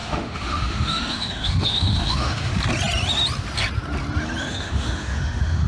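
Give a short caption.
Traxxas E-Revo's 4S brushless motor whining, its pitch rising and falling as the throttle comes on and off, over the rumble of its tyres on loose dirt.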